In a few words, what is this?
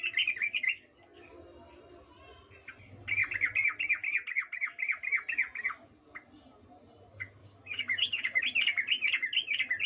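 bulbul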